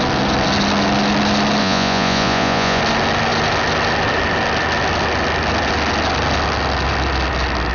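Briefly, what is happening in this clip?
Motorcycle engine pulling uphill, its note climbing and falling.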